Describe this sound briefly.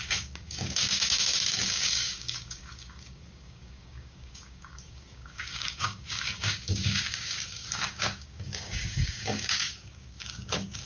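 Clear slime being stretched, squeezed and kneaded by hand: dense runs of sticky clicks and pops.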